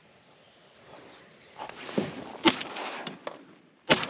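Two shotgun shots at flying ducks, about a second and a half apart, the second ringing out with an echo over the water, with reeds rustling as the gun is swung; the shots miss.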